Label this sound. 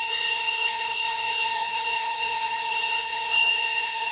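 grinder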